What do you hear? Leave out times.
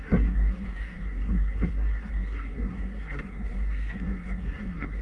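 A kayak being paddled, heard from a camera on the bow: wind buffets the microphone, water rushes along the hull, and the paddle blades make short splashes at each stroke.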